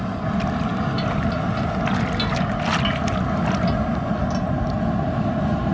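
A steady low rumble, with light knocks and rustles of small slit brinjals being scooped by hand in a steel bowl between about two and three seconds in.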